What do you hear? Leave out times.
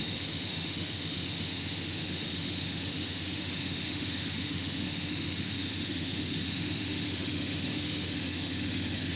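Diesel-electric freight locomotives working hard under load, starting a loaded coal train upgrade from a standstill.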